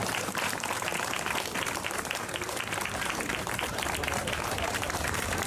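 A crowd clapping continuously, many hands at once, with some voices mixed in.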